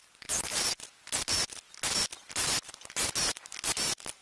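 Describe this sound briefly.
Brushless cordless drill-driver (Greenworks GD24DD60) driving self-tapping screws into a wooden beam one after another.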